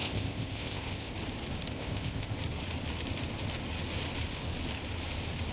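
Steady road and engine noise heard from inside a moving car: a low rumble under an even hiss.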